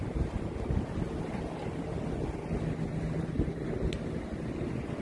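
Wind buffeting a handheld phone's microphone: a low, uneven noise with a faint steady hum beneath it, and a single short tick late on.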